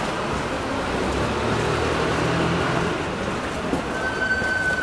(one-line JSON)
{"title": "Fullmoon Nachtspaziergang Part VII", "date": "2010-10-23 23:33:00", "description": "Fullmoon on Istanbul, walking into quieter areas, towards Bomonti.", "latitude": "41.06", "longitude": "28.99", "altitude": "120", "timezone": "Europe/Istanbul"}